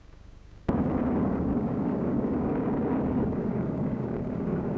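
Aircraft engines droning on an old film soundtrack, a loud steady roar that cuts in suddenly about a second in after a faint hiss and hum.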